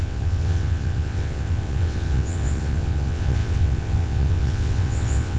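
Steady low engine rumble, as of an idling engine, with a faint high double chirp about every two and a half seconds.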